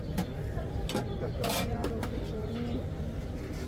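A few brief clicks and scrapes of a metal ice-cream scoop against the metal ice-cream canisters, over a steady background of outdoor noise and faint voices.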